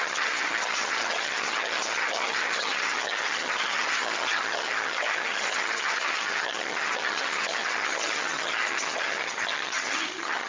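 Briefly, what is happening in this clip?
Audience applauding.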